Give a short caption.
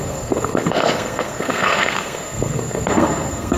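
Fireworks going off: scattered bangs and pops at irregular intervals.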